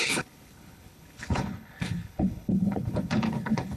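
Hockey stick blade and puck knocking and clicking on a plastic shooting pad: a single sharp knock about one and a half seconds in, then a quick run of short taps from about two seconds on.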